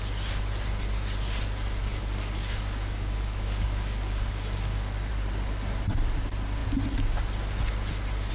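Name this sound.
hum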